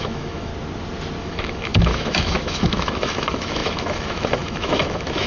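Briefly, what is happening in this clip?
Plastic packaging crinkling and rustling as bagged squishy toys are handled, a steady run of irregular crackles and clicks.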